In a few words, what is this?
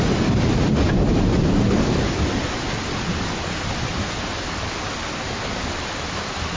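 thunderstorm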